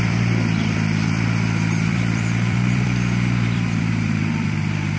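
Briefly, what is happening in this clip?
Kubota tractor's diesel engine running steadily under load while driving a rotary tiller through muddy paddy soil.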